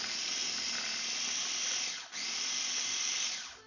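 Small electric food processor whirring as it shreds cabbage, pulsed on three times with brief stops between.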